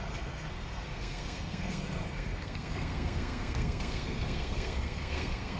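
Steady street traffic rumble, with a single sharp knock about three and a half seconds in.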